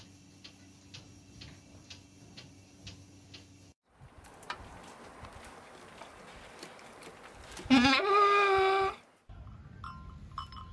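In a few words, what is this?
goat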